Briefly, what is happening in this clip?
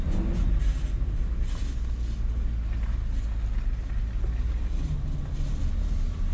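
Two-wheel-drive Sprinter van's engine running as it drives slowly, a steady low rumble heard from inside the cab, with a few brief knocks along the way.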